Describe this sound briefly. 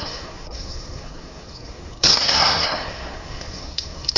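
Shotgun fired at clay pigeons.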